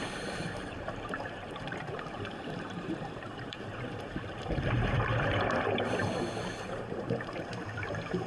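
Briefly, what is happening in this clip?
Underwater breathing of a scuba diver on a regulator.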